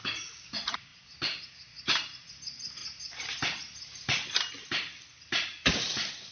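Long-poled harvesting sickle hacking at the frond bases and fruit bunch of a tall oil palm: a string of irregular sharp cutting strikes, with a longer rustling burst about five and a half seconds in.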